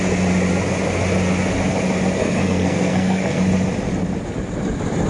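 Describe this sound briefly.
Kubota DC-70 Plus combine harvester running under load as it cuts and threshes rice: a steady diesel engine drone with a low hum, mixed with the rushing noise of the machinery.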